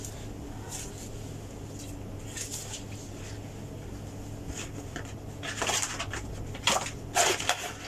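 Rustling of a reusable shopping bag as it is handled, with a few louder rustles in a cluster about six to seven and a half seconds in, over a low steady hum.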